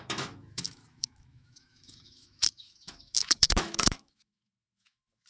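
Hand tools being handled around an engine bay: scattered metallic clinks and knocks, then a quick run of loud knocks about three and a half seconds in. The sound cuts off abruptly after that.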